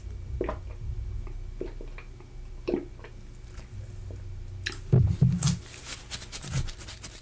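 Close-miked swallowing as a drink is gulped from a glass, a wet gulp about once a second, with a louder cluster of wet mouth sounds about five seconds in. The sound cuts off abruptly near the end.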